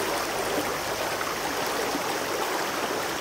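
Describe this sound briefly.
Shallow stream running over pebbles: a faint, steady babble of water.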